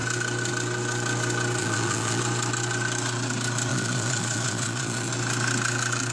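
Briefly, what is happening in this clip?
Repurposed garage door opener's geared-down motor running steadily, turning the paddles of an empty meat mixer through a chain drive: a constant low hum.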